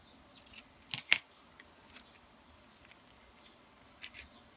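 Steel scissors snipping off the end of a plaid ribbon: two quick sharp snips about a second in, the second louder. A few faint ticks near the end as the ribbon is handled.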